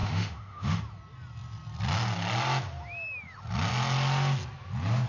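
Monster truck engine revving hard in repeated blasts, rising and falling in pitch, about five in a few seconds.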